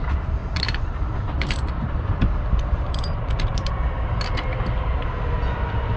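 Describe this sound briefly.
Ratchet wrench clicking in short runs, with metal tools clinking, as spark plugs are worked out of an outboard motor's cylinder head, over a steady low rumble.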